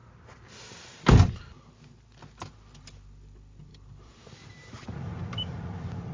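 Car door of a second-generation Toyota Prius slammed shut from inside, a single loud thump, followed by a few small clicks. About four and a half seconds in, a steady low hum starts as the car is switched on, with short high beeps near the end.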